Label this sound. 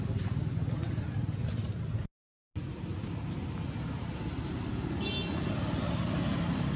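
traffic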